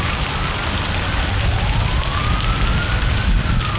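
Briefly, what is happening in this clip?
Emergency vehicle siren wailing.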